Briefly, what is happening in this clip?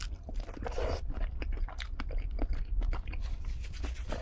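Close-miked mouth sounds of eating saucy food.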